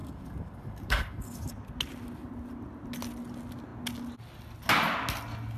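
BMX bike being ridden on concrete: sharp clacks and knocks of wheels and frame hitting the ground and ledges, the loudest about a second in, then a longer scraping rush about five seconds in, followed by a low steady hum.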